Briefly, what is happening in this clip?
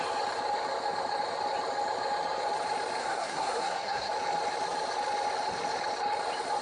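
Steady high whine over an even mechanical hum from the Huina RC excavator and dump truck, the excavator's electric motors slowly working its arm.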